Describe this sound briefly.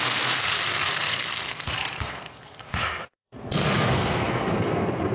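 Aerial fireworks shells bursting.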